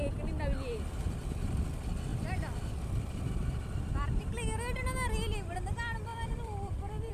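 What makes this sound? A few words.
vehicle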